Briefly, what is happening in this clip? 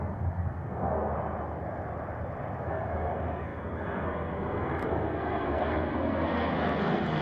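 Three P-38 Lightnings in formation, each with twin Allison V-1710 V-12 piston engines, running as they fly past.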